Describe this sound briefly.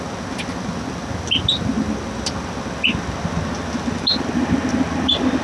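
Small caged finches chirping: short, high call notes scattered throughout.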